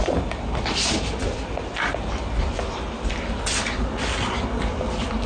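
Small toy dog chewing and gnawing a treat: irregular short crunches and mouth smacks.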